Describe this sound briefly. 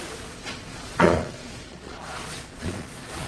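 Wilted banana leaves rustling as they are handled.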